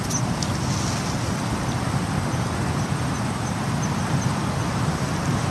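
Steady outdoor rushing noise with a run of short, high chirps, about three a second, in the first half.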